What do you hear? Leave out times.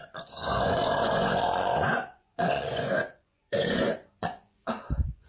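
A woman burping loudly.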